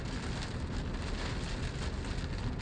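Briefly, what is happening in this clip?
Steady noise inside the cabin of a moving Chevrolet Spark: rain on the roof and glass over the low rumble of the car running along the road.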